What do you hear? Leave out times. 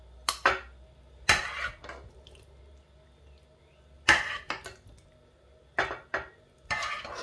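Cooking utensils clinking and scraping against a nonstick pan and a glass bowl as cooked vegetables are stirred and spooned out, in irregular sharp knocks.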